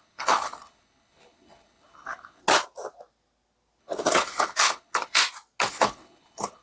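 Disc cases being handled: a metal steelbook case and a plastic 4K UHD keepcase clicking and clacking as they are opened, shut and set down. Separate sharp knocks with short silent gaps, the sharpest about two and a half seconds in and a quick cluster of clacks in the second half.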